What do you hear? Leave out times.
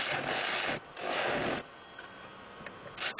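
Gouge cutting into the inside of a spinning ash bowl on a wood lathe, hollowing it down toward the wall thickness.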